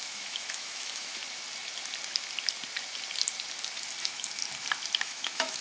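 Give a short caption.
Breaded zucchini slices shallow-frying in vegetable oil in a nonstick pan.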